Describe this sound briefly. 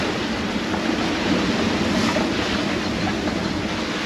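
Steep, short sea waves rushing and breaking around a small sailboat's hull in over 20 knots of wind, with wind buffeting the microphone.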